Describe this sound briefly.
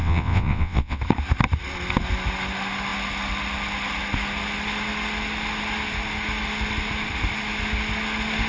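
Sport motorcycle engine running at speed.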